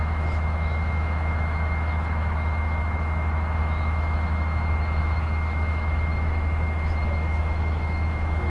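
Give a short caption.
A steady low rumbling drone, very even in level, with a thin high whine held over it.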